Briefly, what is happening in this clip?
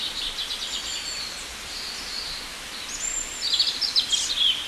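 Small birds chirping and twittering: many short, quick, high calls overlapping, over a faint steady hiss.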